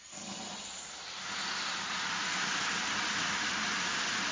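Water spraying from a fireman's nozzle on a garden-hose bucket fill into a plastic bucket, turned on at the start and building to a steady hiss within about a second and a half.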